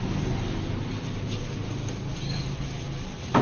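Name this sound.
rumble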